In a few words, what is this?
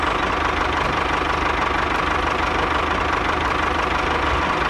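electric motor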